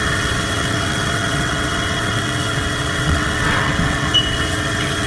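CNC milling machine running a light finish pass, spindle at about 5,000 rpm: a steady hum with several steady whining tones, the cut itself hardly heard.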